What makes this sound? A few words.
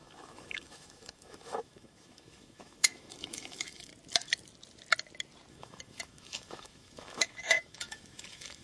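pot and spoon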